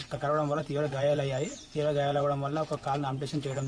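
A man speaking, with a few faint, high bird chirps behind his voice.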